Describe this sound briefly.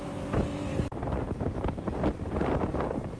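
Water taxi motorboat running fast, its engine a steady drone.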